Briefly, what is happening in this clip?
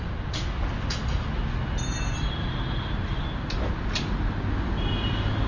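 Hand tools and metal parts clinking and ringing at irregular intervals over a steady low rumble, as rear shock absorbers are being unbolted from a motorcycle.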